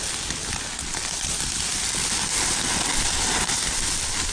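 Steaks, shrimp and lobster sizzling on a grill grate over a campfire: a steady hiss with a few sharp pops, getting louder in the last couple of seconds.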